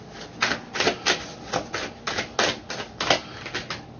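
Tarot cards being shuffled by hand: a run of irregular soft card clicks and flicks, several a second.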